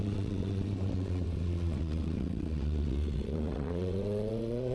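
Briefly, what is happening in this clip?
Kawasaki ZX-6R's 636 cc inline-four engine under way, accelerating and easing off.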